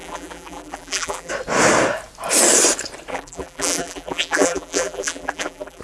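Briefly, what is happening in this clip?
Close-miked eating of thick noodles in sauce: wet chewing and mouth clicks throughout, with several louder slurps as strands are sucked up.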